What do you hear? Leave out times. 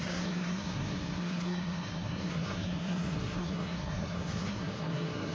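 Steady mechanical hum, even and unchanging.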